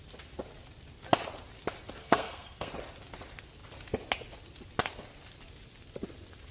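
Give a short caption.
Brush fire crackling through dry vegetation.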